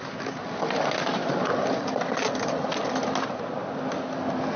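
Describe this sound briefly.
Skateboard wheels rolling on smooth concrete.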